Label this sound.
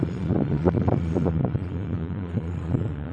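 engine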